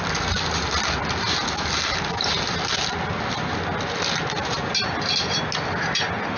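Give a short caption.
Bundle of dry coconut-leaf ribs rustling and crackling as it is rolled and bound tight with twine. Later come a handful of sharp clicks and taps.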